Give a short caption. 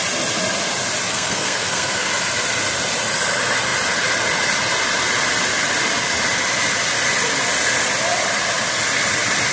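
Waterfall in full flow.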